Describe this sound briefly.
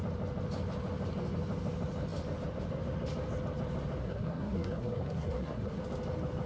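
Interior noise of a ZiU-682G-016 trolleybus: a steady drone with a constant whine.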